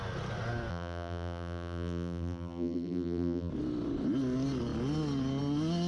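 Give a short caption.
Dirt bike engine running close to the microphone while riding a dirt track, its pitch rising and falling repeatedly as the throttle is opened and closed.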